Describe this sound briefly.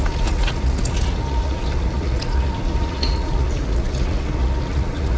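Steady low hum with a faint steady tone above it, and a few light clicks and scrapes as a metal fork picks up pieces of crispy pork from a wooden cutting board.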